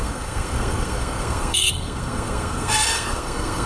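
Steady low rumble of riding noise from a Yamaha FZ motorcycle on the move, with two short horn toots about two seconds and three seconds in, the second a little longer.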